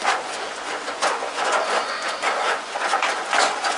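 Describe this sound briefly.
Chicken wire being scrunched up by hand and pushed into the open end of a chicken-wire tube, an irregular run of small rustles, rattles and clicks.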